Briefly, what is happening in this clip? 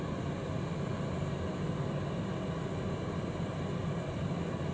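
Diesel-fired Riello oil burner running with a steady roar from its fan and flame.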